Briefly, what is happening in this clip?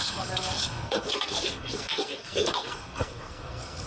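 Metal cooking utensils and dishes clinking and scraping in irregular knocks, over a steady murmur of background voices.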